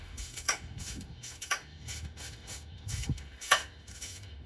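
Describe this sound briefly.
Hand ratchet wrench clicking in short, uneven strokes as the nuts holding a billet carburetor adapter are backed off their studs.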